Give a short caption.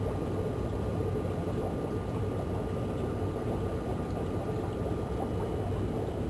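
Steady running of an aquarium air system: the drone of an air pump mixed with water bubbling from air-driven sponge filters, unchanging throughout.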